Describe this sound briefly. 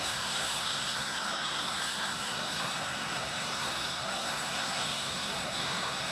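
Vehicle engines running at the scene, heard as several stretches of location sound that change abruptly at each cut.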